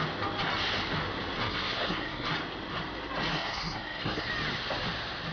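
Taiwan Railways CK124 steam locomotive drawing its train of coaches past at low speed: a steady rumble and hiss with a regular beat about twice a second.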